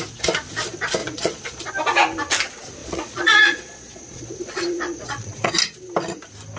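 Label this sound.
chicken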